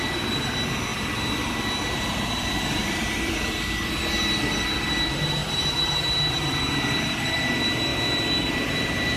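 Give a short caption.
A few handling clicks as an iRobot Roomba 980 robot vacuum is set down on carpet.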